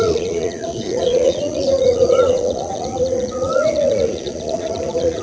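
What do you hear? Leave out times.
Birds calling over open farmland in the morning.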